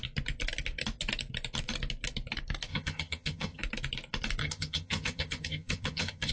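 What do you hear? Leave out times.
Continuous typing on a Royal Kludge RK N80 low-profile mechanical keyboard, its LoPro Jerzi Brown switches and DS ABS low-profile keycaps making a rapid run of keystrokes.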